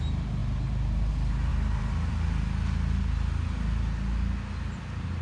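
A steady low rumble with slight ups and downs.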